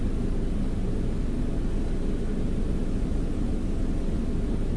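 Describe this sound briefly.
Steady low rumble of an idling vehicle engine, unchanging throughout.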